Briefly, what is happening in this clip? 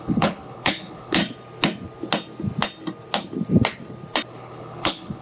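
Hand hammer striking a red-hot steel blade on an anvil, hot-forging its curve.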